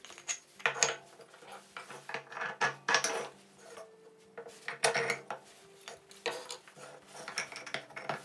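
Wooden pieces and metal rods being handled and set down on a wooden workbench: a run of irregular knocks, clinks and light scrapes.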